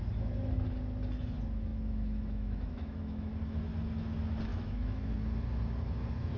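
Scania N230UD Enviro400 double-decker bus's five-cylinder diesel engine and drivetrain heard from the upper deck while the bus drives: a steady low drone whose engine note shifts up and down a few times, with faint rattles of the bodywork.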